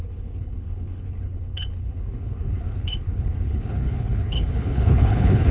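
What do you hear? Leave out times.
Five short beeps from the dashboard touchscreen as the fan speed is stepped up. Meanwhile the refitted original Toyota heater/AC blower motor spins up.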